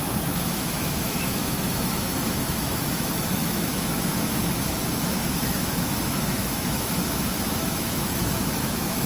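Steady low hum of a Keisei 3000-series electric commuter train standing at the platform.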